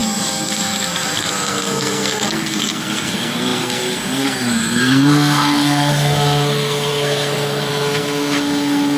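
Motor and propeller of a radio-controlled flying lawnmower model in flight, its pitch sliding up and down with the throttle. About five seconds in it rises sharply as the throttle is opened for the climb, then holds a steady higher pitch.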